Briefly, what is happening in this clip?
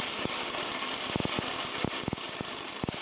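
Wire-feed (MIG) welder arc crackling and sputtering as it lays a bead on steel frame metal.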